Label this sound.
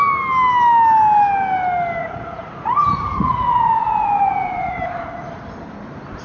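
siren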